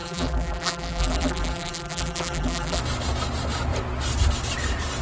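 Cloth rubbing wood oil into a sanded wooden frame: a faint, continuous rubbing of cloth on wood, with a low steady hum beneath.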